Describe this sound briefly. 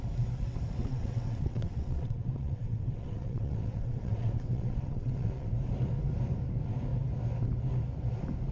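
Steady wind rush on the microphone of a bicycle's action camera at racing speed, mixed with the low rumble of the tyres on the road and a few faint ticks.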